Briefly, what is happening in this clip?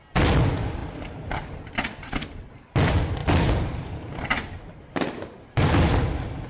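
Daytime fireworks.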